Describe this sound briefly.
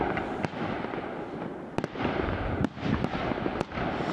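Fireworks display going off without a break: many sharp bangs in quick, irregular succession over a continuous dense hiss of bursting shells.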